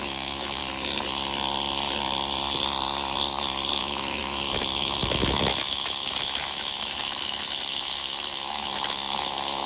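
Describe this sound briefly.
Pneumatic needle scaler buzzing steadily as its needles hammer loose rust scale off a rusty axle differential housing.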